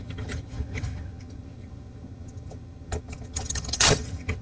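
Packaging of a trading-card starter deck being torn open: near quiet at first, then a few small crinkles and one sharp rip about four seconds in.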